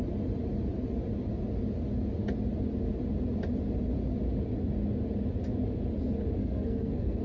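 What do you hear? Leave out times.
Cabin noise of an Airbus A350 airliner taxiing.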